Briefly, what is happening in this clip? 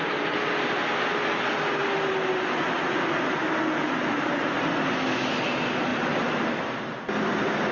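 Amtrak HHP-8 electric locomotive arriving along the platform.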